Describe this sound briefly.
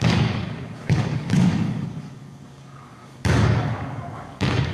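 Volleyballs being struck and hitting the gym floor: about seven sharp slaps and thuds at uneven intervals, each ringing on in a long echo.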